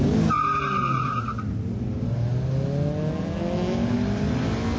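A car's tyres squeal for about a second as it launches from a start line, then its engine note rises as it accelerates away.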